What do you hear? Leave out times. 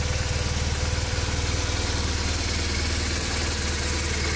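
BMW R1200RT's boxer-twin engine idling steadily.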